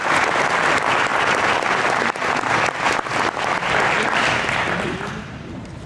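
Audience applauding with many hands clapping, dying away about four and a half seconds in.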